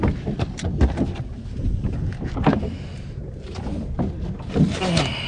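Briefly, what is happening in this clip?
Crushed ice rattling and crunching as it is handled over fish in a plastic cooler, with knocks and bumps from the fish and the cooler, over a steady low rumble.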